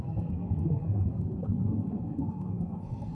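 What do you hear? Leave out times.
Underwater sound of scuba divers breathing through their regulators. A steady low rumble and gurgle of bubbles.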